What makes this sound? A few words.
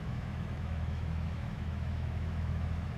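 bird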